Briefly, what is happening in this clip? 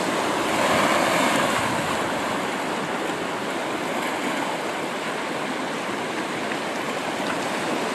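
Sea surf washing in among shoreline boulders.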